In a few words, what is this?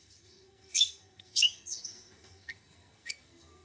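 songbird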